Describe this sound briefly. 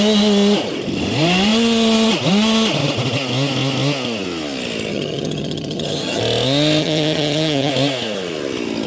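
Stihl chainsaw idling.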